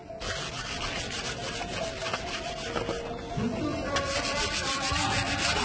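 A long metal blade scraped back and forth across a brick in quick, rhythmic rasping strokes, starting under half a second in, with a short lull near the middle.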